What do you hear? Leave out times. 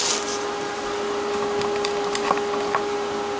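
Foam packaging sleeve rustling briefly as the laptop is set down.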